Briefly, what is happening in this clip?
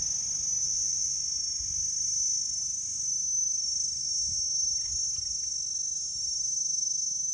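Steady, high-pitched buzzing chorus of insects, with a low rumble underneath.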